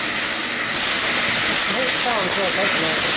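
Ground fountain firework spraying sparks with a steady hiss.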